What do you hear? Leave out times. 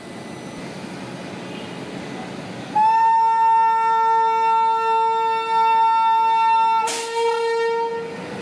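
WAP7 electric locomotive sounding its horn.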